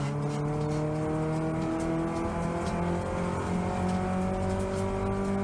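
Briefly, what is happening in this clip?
Toyota Vios race car's four-cylinder engine heard from inside the cabin, accelerating hard.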